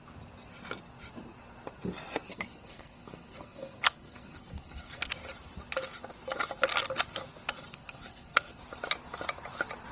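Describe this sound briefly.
Wooden parts of a burner stand clicking and knocking as the wooden ring, triangular plate and dowel legs are fitted together by hand, in scattered sharp taps. A steady high chirring of crickets runs underneath.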